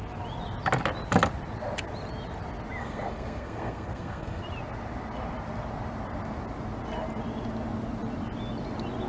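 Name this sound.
fishing gear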